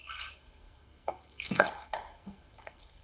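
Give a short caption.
Water dripping and splashing.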